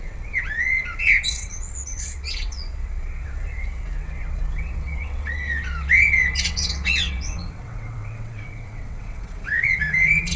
rue de la fontaine billenois, DIJON
birds early in the morning